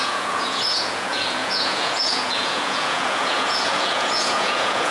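A small bird chirping over and over, short high notes about every half second, over a faint steady tone.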